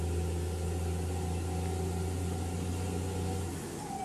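A road vehicle's engine and road noise while driving at a steady speed: a steady low drone that drops away just before the end.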